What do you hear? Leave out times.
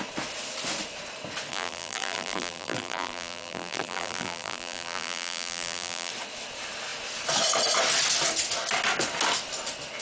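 Kitchen clatter of dishes and utensils being handled: scattered clinks and knocks.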